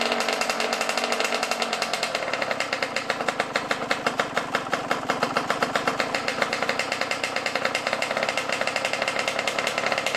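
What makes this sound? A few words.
dirt bike engine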